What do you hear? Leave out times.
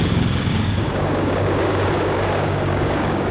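Sikorsky CH-53K King Stallion heavy-lift helicopter in flight: a steady, rapid beat from the rotor blades over a low rumble, with a thin high whine above.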